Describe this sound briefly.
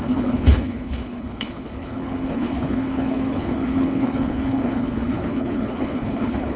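MAN city bus on the move, heard from on board: a steady engine and drivetrain drone with a hum that wavers slightly.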